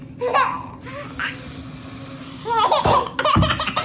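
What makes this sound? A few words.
toddler laughing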